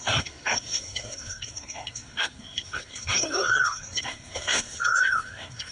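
A dog whimpering in short, high rise-and-fall whines, three times about a second and a half apart in the second half, with soft rustles and scratches in the grass as she squirms about.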